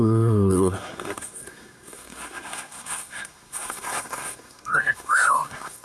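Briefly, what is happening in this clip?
A man's voice making a long wordless "ooh" that swoops down low and rises again.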